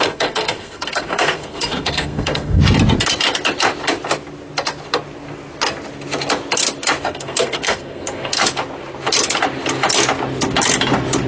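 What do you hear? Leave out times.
Ratcheting 10 mm wrench clicking in quick runs as it backs off the nuts on the headlight motor's mounting bolts.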